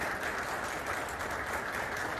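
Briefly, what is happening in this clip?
Audience applauding, a steady round of hand clapping.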